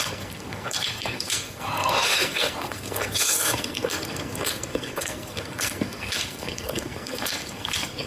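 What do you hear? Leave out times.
A person biting and chewing glazed braised meat, with irregular wet mouth clicks and crunchy bites and a few louder bites scattered through.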